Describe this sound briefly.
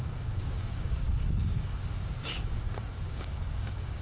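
A dog sniffing and snorting with its nose in a hole as it digs in dry dirt, with a few short sharp snorts spread through. A steady high-pitched insect drone, crickets or cicadas, carries on behind.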